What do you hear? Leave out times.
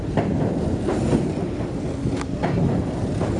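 A train rolling over rail joints and points: a steady rumble with irregular metallic clanks.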